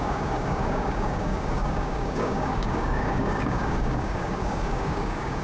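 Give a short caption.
Hurricane-force wind and rain beating on a vehicle, heard from inside it: a steady rushing noise with a few sharp clicks from the rain and gusts on the body and glass.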